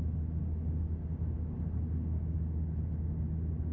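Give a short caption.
Cabin noise inside a Bombardier Dash 8 Q300 turboprop airliner on its landing approach: the steady drone of the engines and propellers.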